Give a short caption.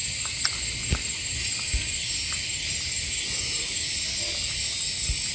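Steady high-pitched insect drone in the grass.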